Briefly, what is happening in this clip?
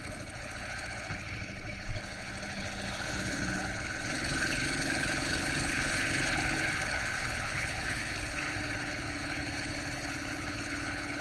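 Ural Tourist motorcycle's flat-twin engine running while ridden along a road, its note shifting up and down as the speed changes.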